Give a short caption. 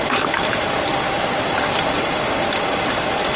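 Underwater sound over a shallow coral reef.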